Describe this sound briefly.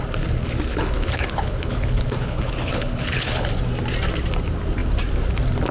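Bicycle rolling along a path: irregular clicks and crackles over a low steady rumble.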